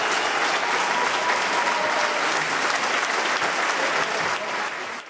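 Audience applauding steadily, a dense crackle of many hands clapping. Near the end the applause cuts off and a swooshing transition sound sweeps in.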